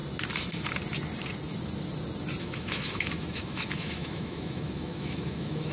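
Light clicks and taps of fingers handling the plastic casing of a Reliance Wi-Pod pocket Wi-Fi router, with a couple of clicks about half a second in, a few around three seconds and one near the end, over steady hiss.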